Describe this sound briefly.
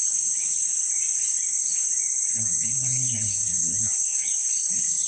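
Steady high-pitched drone of insects from the riverside rainforest.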